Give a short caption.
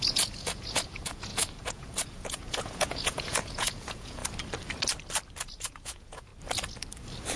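Roe deer fawn suckling goat milk from a plastic feeding bottle.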